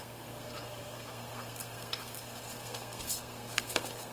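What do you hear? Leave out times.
Scattered soft clicks and wet squelches from a gloved hand working wet wool roving in a pot of hot dye water, coming in a few short clusters over a steady low hum.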